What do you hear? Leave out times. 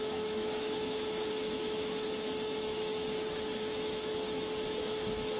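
A steady machine hum with a high, even whine running through it, unchanging in pitch and level.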